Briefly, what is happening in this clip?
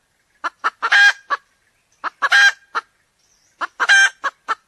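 Junglefowl hen calling: runs of quick short clucks, each ending in a louder, longer pitched call.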